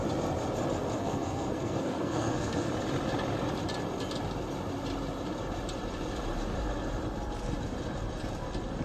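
Kirovets K-701 tractor's diesel engine running under load as it ploughs snow with its front blade, a steady heavy mechanical noise that eases slightly as the tractor moves away.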